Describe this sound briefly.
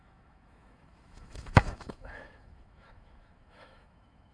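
A rugby ball place-kicked off an RBVortex low-cut kicking tee.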